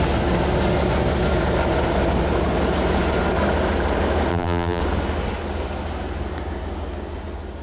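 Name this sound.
diesel locomotive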